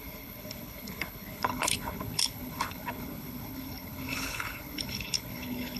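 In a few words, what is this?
toy car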